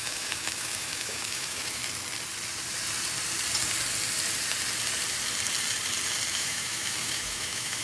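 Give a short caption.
T-bone steak frying in hot fat in a skillet: a steady sizzling hiss with a few crackles as the meat sears.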